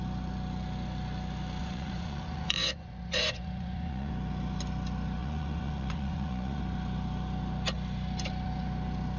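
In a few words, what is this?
hammer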